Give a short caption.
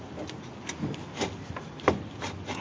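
Hands handling and fitting a heat-wrapped stainless exhaust pipe: scattered knocks and clicks of metal with rubbing of the wrap.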